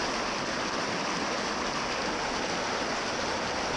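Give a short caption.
Fast mountain river running over rocks in rapids: a steady, unbroken rush of whitewater.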